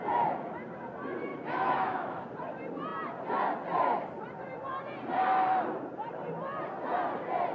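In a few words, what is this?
crowd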